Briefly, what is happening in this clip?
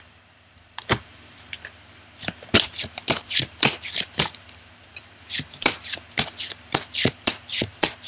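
A deck of divination cards being shuffled by hand. A few isolated card taps come first.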